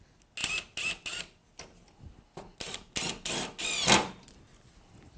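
Cordless screw gun driving half-inch Phillips-head screws to fix a shelf board to a metal stand frame, in a string of short bursts. The last and longest burst, about three and a half seconds in, carries a motor whine that rises and falls.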